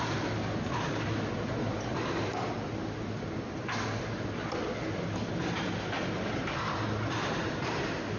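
A knife cutting into a stingray: about a dozen short strokes or chops at an uneven pace, roughly one every half second to second, over a steady low background hum.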